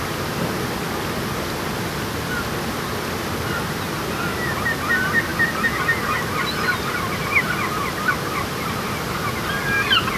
Soundscapes > Nature
Birds on the coast 5
Tascam DR-60 LOM Uši Pro (pair)
bird, birds, coast, field-recording, nature